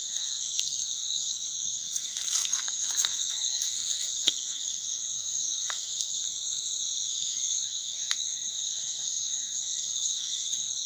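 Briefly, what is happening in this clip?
A chorus of crickets trills steadily and without a break in two high-pitched bands. A few brief rustles and clicks come through now and then.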